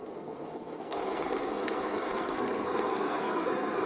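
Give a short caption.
HG P408 1/10-scale RC Humvee crawler driving over dirt and dry leaf litter: the whine of its 550 brushed electric motor and gear train, with crackling of leaves and twigs under the tyres.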